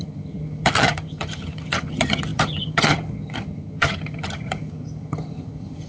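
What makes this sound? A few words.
hammer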